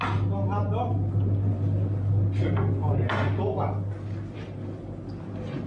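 Workers talking on a building site, with occasional clinks and knocks of tools and buckets, over a steady low hum.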